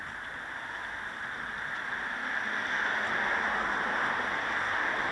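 Street traffic noise: a car on the road approaching, its steady tyre and engine hiss growing gradually louder.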